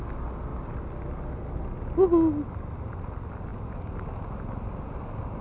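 Steady rumble of wind, rain and road noise while riding a motorcycle through heavy rain, sounding dull through an action-camera microphone that has taken in rainwater. A brief falling tone is heard about two seconds in.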